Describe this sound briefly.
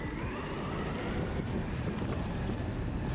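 Traxxas X-Maxx electric RC monster truck heard from a camera mounted on it: the brushless motor's whine rises and falls with the throttle over a rumble of tyres and suspension bouncing across rough grass, with wind on the microphone.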